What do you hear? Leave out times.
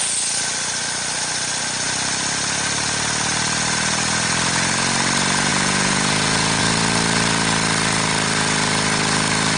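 LEGO vacuum engine running flat out at about 75% throttle, a loud rush of air over rapid mechanical clatter.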